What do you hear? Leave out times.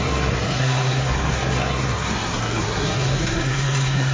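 Tractor engine running hard under load while pulling a plough, heard from inside the cab: a loud, steady drone that swells slightly now and then.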